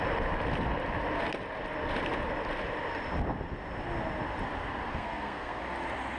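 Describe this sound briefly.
Electric scooter riding at speed: steady wind rush on the microphone and tyre noise on the road.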